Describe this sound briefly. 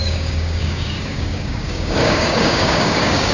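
Steady outdoor noise of motor vehicle engines.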